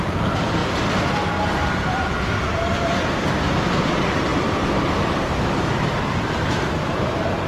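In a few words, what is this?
amusement ride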